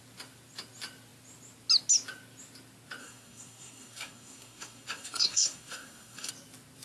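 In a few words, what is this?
finch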